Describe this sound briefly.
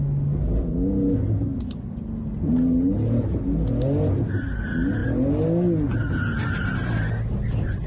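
Sports car engine heard from inside the cabin, holding a steady drone.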